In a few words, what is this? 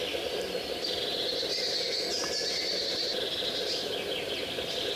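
bird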